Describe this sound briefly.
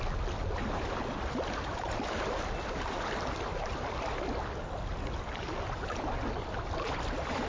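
Nature-sound ambience of running water.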